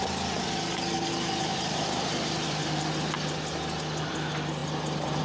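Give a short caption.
1981 Mazda RX-7's 12A rotary engine with headers, running at idle.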